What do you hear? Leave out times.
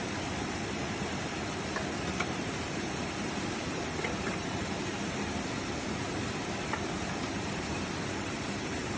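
ZJ-2500 can sterilizing machine running: a steady, even rushing noise, with a few faint clicks as tin cans move along its conveyor.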